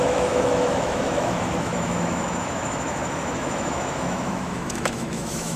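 Car rolling slowly over rough, cracked pavement, heard from inside the cabin as a steady engine and tyre noise. A single sharp click about four and a half seconds in.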